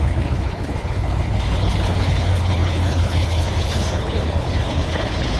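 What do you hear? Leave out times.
Diesel locomotive's engine running with a low, steady pulsing drone as it hauls a freight train at slow speed.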